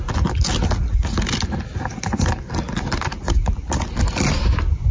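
A key being jiggled and twisted in a frozen truck camper door lock that won't turn: faint, irregular metallic clicks and scrapes of the key against the ice-packed lock.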